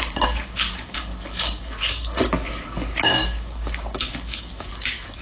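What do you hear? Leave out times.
Someone eating fish and rice by hand: a run of irregular small clicks and smacks from mouth, fingers and plate.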